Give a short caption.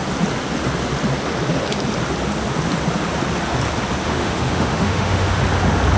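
Shallow creek water rushing steadily over gravel and rocks.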